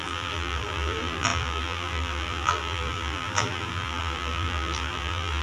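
Steel pressure cooker with sesame oil in it, heating on a gas burner: a steady hiss with five sharp, isolated ticks spread about a second apart.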